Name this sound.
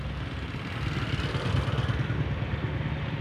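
wind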